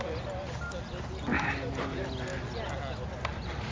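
Hooves of thoroughbred racehorses walking on a dirt track, a run of uneven clip-clops, with people talking in the background.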